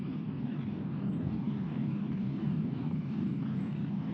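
Steady low rumble of a rocket explosion and its burning fireball, with no sharp blast.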